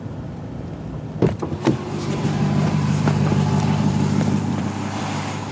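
Ram TRX's 6.2-litre supercharged V8 idling steadily. The door latch clicks twice about one and a half seconds in as the door opens, and the idle then comes through louder; a short knock follows about five and a half seconds in.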